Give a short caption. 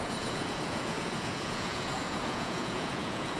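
R46 New York City subway train approaching through the tunnel: a steady rumble of steel wheels on the rails, with a faint high whine over it.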